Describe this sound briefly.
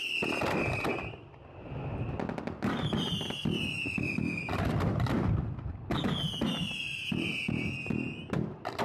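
Fireworks going off at close range.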